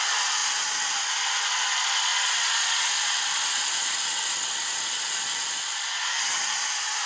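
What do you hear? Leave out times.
Compressed-air blow gun from an industrial air compressor releasing a continuous loud hiss of air through a plastic funnel.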